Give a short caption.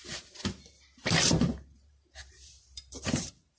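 Handling noise: a string of short knocks, clicks and rubs as a plastic-and-metal scooter steering lever with its axle is moved about by hand over a wooden table.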